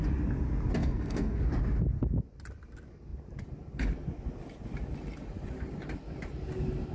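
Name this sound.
footsteps on metal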